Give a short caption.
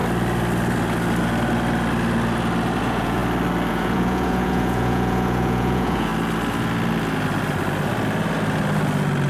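Compact Kubota tractor's diesel engine running steadily while it drives a rotary tiller through a wet rice paddy.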